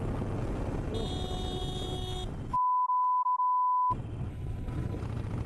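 Motorcycle engine and wind noise while riding, with a horn sounding for about a second a little after the start. About two and a half seconds in, a loud steady censor bleep cuts out all other sound for about a second and a half, broken two or three times very briefly, before the riding noise returns.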